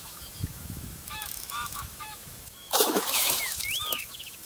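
A hooked pike thrashing and splashing at the water's surface, loudest about three seconds in and again near the end. Before that, geese honk a few times.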